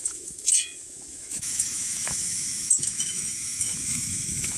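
Two metal clinks of camp cooking gear near the start, the second ringing briefly. Then, from under one and a half seconds in, a camping stove's burner hissing steadily under a steel pot of water, with a few small knocks.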